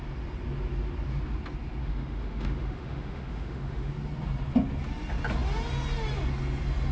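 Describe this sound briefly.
Electric forklift running, its motors whining up and down as it manoeuvres, over a steady low hum, with a few knocks and clanks.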